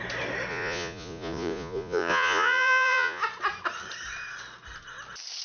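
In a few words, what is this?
dog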